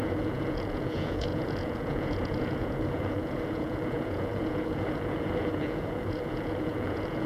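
A vehicle driving at a steady cruising speed: a constant engine drone mixed with wind and road noise.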